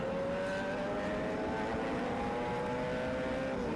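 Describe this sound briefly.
Motorcycle engine running under a long, steady acceleration, its pitch slowly rising.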